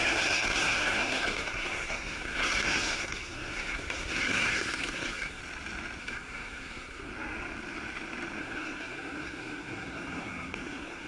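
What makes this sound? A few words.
snow sliding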